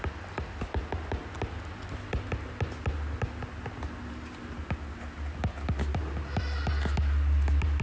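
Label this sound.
stylus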